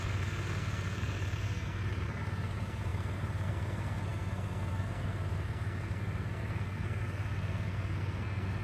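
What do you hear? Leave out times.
A steady, unchanging engine drone with a low hum.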